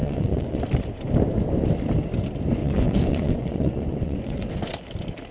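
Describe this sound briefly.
Mountain bike rolling fast down a dirt and rock singletrack, heard from a helmet-mounted camera: a dense low rumble of tyres, bike rattle and wind on the microphone, with a couple of sharp knocks over rocks.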